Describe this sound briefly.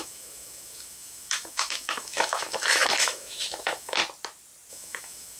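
Plastic sauce pouch crinkling and crackling in bursts as it is squeezed and wrung out by hand to empty the whole pack of red noodle sauce.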